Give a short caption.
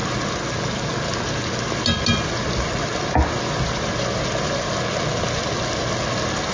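Diced carrots, onion and garlic sizzling steadily in an enameled pot.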